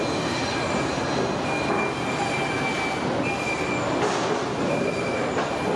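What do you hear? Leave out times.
Woodworking factory machinery running.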